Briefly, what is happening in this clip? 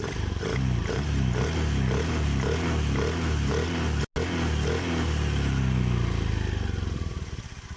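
Honda Vario 110 scooter's single-cylinder four-stroke engine starting and running above idle, the rear wheel spinning freely on the stand.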